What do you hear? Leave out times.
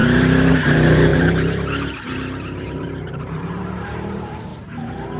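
Car doing a burnout: the engine revs up in rising sweeps while the spinning rear tyres screech.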